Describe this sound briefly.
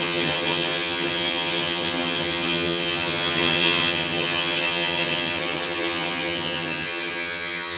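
Table saw running steadily as thin wooden strips are ripped through it.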